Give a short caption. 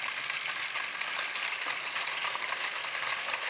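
Battery-powered Tomica toy trains running on plastic track: small electric motors whirring steadily, with wheels rattling over the track joints.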